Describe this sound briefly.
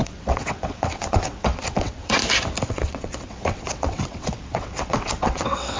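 Irregular soft knocks, pats and clicks of hands pressing and smoothing a sheet of air-dry foam clay down over a styrofoam gumdrop form on a cutting mat.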